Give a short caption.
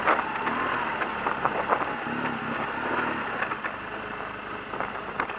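BMW HP2 Enduro's boxer-twin engine running as the bike rides along a bumpy dirt track, with frequent knocks and rattles as it goes over ruts.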